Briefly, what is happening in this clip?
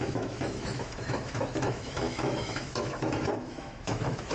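Dishes and utensils clattering in a commercial dish room, with many irregular knocks over a steady machine hum.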